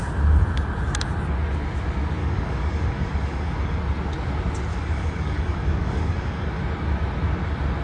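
Steady low road-and-engine rumble inside a moving car's cabin, picked up by a phone's microphone, with a couple of faint clicks about half a second in.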